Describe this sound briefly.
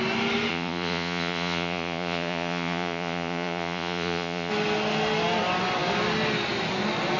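Several small motors running together, their pitch wavering up and down continually over a steady underlying drone.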